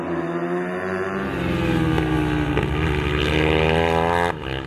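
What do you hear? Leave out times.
Two Moriwaki MD250H race bikes' 250 cc four-stroke single-cylinder engines at racing speed, pitch climbing and dropping again and again as they shift gears through the corners.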